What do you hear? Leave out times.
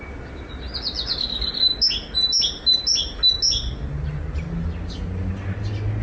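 Songbird singing: two phrases of quick repeated high whistled notes.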